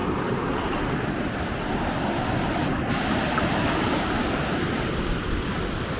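Steady rushing of moving water, an even noise that holds at much the same level throughout.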